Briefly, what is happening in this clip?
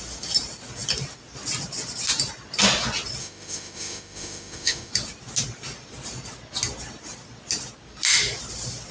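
AR-15 bolt carrier group being handled and taken apart by hand: scattered small metal clicks, scrapes and rubbing.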